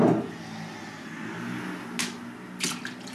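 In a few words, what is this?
water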